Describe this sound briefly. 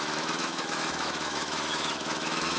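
Diesel farm tractor engine running steadily as the tractor drives along, its pitch drifting slightly up and down over a low rumble.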